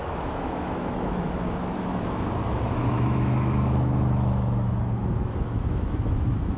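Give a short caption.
Steady low rumble of vehicle and road noise while moving.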